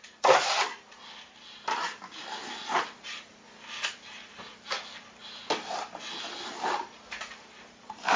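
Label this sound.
drywall knife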